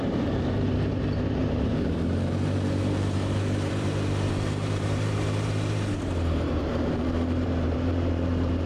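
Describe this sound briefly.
ATV engine running under throttle. Its pitch dips and climbs again several times as the quad eases off and speeds up, and holds steady in between.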